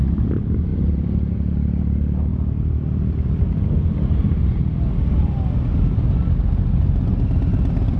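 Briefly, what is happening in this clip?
A procession of motorcycles, many of them V-twin cruisers, riding slowly past one after another. Their engines make a steady low rumble, with a few rising and falling revs.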